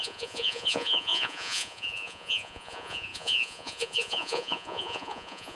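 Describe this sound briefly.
Young five-week-old Ameraucana chickens peeping and clucking.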